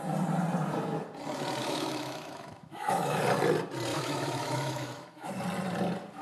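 Tiger growling and roaring in a run of about four long, deep calls, each a second or more, one straight after another.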